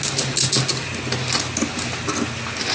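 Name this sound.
small parts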